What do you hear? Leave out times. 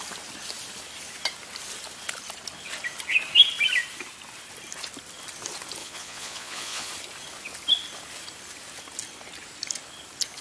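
A bird calling outdoors.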